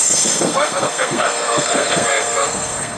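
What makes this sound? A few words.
train wheels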